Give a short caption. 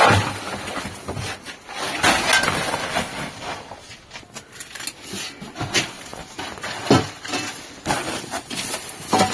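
Irregular handling sounds.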